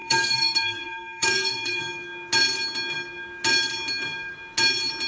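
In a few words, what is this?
crossing bell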